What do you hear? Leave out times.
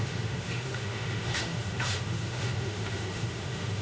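A metal perforated skimmer scraping and clinking against a large steel kazan as rice is spread and levelled over the simmering meat broth for pilaf, with a steady low rumble underneath.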